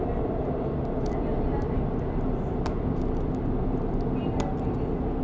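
Subway train running, heard inside the carriage as a steady rumble with a faint hum, with a few sharp clicks from plastic-wrapped lollipop capsules being handled.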